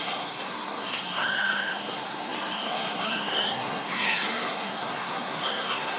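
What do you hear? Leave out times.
Tropical forest ambience: a steady high-pitched insect drone.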